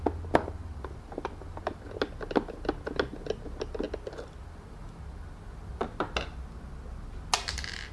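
Screwdriver turning screws out of the plastic casing of a Philips PerfectCare Aqua steam generator iron: a quick run of small clicks and taps, more clicks after a pause, and a short scrape about seven seconds in.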